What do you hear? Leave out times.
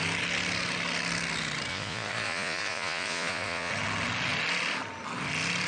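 Several demolition derby cars' engines running and revving at once, their pitch rising and falling over a loud, noisy din.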